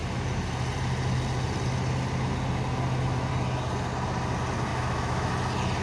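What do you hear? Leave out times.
Heavy diesel trucks on a hill climb.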